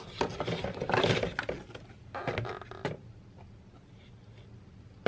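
Crinkling and rustling of plastic meal pouches being pulled out of a cardboard box, in two bouts of handling. A single sharp knock comes just before the end.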